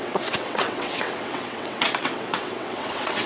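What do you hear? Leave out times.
Paper CD inserts and packaging being handled: soft, irregular rustling in short bursts with a few light clicks.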